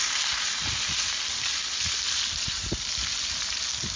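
Ribeye steaks sizzling steadily as they sear in a hot cast iron skillet, with a few dull low knocks from handling.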